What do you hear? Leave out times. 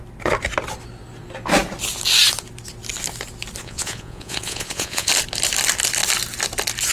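Plastic wrapping and foil being torn open and crinkled on a sealed box of Panini Preferred trading cards, with cardboard and cards rustling and tapping as they are handled.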